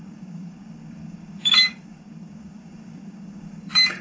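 Radiomaster TX16S transmitter beeping in bind mode: a short high beep about two seconds in and another at the end.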